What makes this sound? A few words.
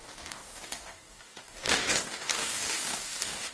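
plastic bag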